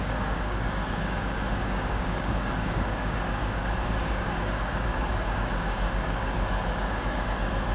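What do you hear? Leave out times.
TransPennine Express Class 185 diesel multiple unit passing through on the far line, its diesel engines running under a low rumble of wheels on rail.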